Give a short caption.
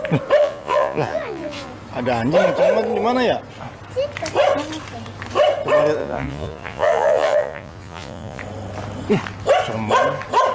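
Several fierce dogs barking loudly and repeatedly in clusters of barks with short pauses between them.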